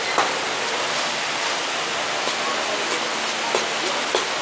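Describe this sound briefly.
Kitchen knife cutting glutinous rice sausage on a bamboo cutting board: a few scattered knocks.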